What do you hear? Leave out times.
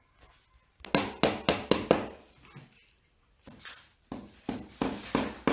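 Hammer tapping nail-in cable clips into a wall to fix an electrical cable.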